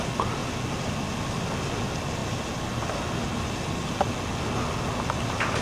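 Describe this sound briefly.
Steady background hiss of an outdoor night-time home-video recording, with a faint steady whine, a few sharp clicks and faint indistinct voices now and then.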